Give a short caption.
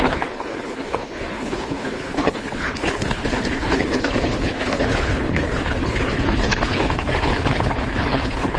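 Wind buffeting the microphone of a mountain bike rider, with the steady rush of riding along a trail.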